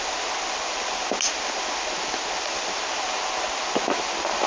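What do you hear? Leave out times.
Small novelty erasers clicking and rustling against each other as they are picked up and shuffled in a pile, in short irregular clusters with pauses of faint hiss between.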